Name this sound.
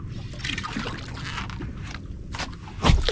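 fish splashing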